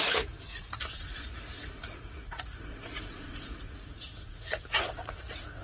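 Paper rustling and rubbing: a short loud crinkle of torn kraft paper right at the start, then faint handling and rubbing sounds as it is pressed down on a journal page, with a small rustle near the end.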